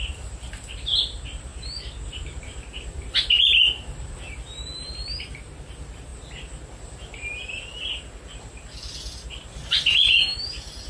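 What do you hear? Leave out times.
Oriental magpie-robin calling.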